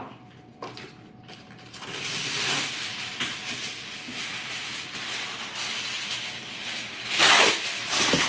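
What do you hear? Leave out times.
Aluminium foil being crinkled and pressed down over a baking dish.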